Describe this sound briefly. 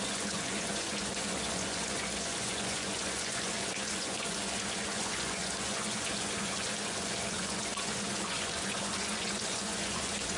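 Pot of tomato-based chicken stew simmering: a steady bubbling hiss with many small pops, over a low steady hum.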